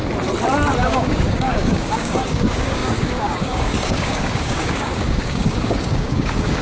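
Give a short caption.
Wind rumbling on the microphone and water noise aboard a Venetian rowing boat under oar.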